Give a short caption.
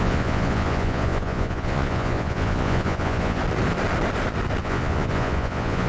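Loud, steady wind buffeting on the microphone of a scooter riding at highway speed, about 77 km/h, with scooter and road noise underneath as a constant low rumble.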